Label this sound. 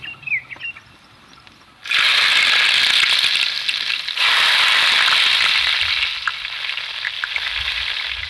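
frying food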